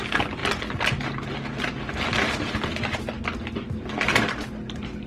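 Crisp potato chips being chewed, close up: a fast, irregular run of crunches over a faint steady low hum.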